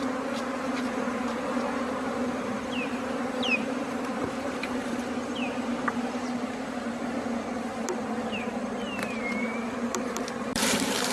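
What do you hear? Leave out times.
Honeybee colony buzzing as a steady, low two-tone hum around its opened nest in the ground, the bees disturbed as their comb is pulled out by hand.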